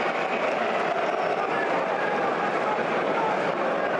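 Steady football-stadium crowd noise, an even din of many voices with no single voice standing out, starting just after a brief silent gap at the very beginning.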